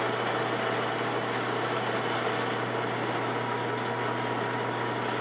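Metal lathe running at about 135 RPM on power feed, a hole saw in the chuck slowly cutting a cope into DOM steel tubing. It is a steady motor hum under an even grinding hiss, with no chatter, and a faint thin whine comes in during the second half.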